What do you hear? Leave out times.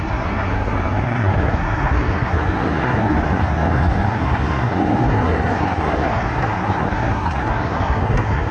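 Jet engines of a narrow-body airliner at takeoff power.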